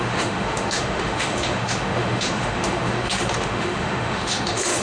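A cooked shrimp being peeled by hand: light, irregular clicks and crackles of the shell breaking, with a denser cluster of them near the end.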